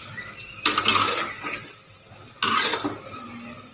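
A spatula stirring fish in gravy in a metal wok: two short scrapes against the pan, about a second in and again near three seconds.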